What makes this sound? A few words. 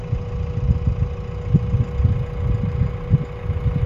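tractor engine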